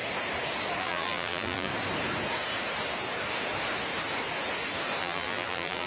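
Steady roar of a huge torrent of brown floodwater crashing and throwing up spray, an unbroken rushing wash of noise.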